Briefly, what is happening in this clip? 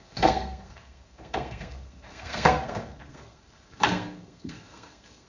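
Plastic fridge door shelves being handled and pushed back into place.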